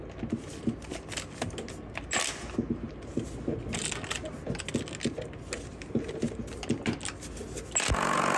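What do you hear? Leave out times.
Metal tools clinking and knocking against the bus's drive-shaft parts.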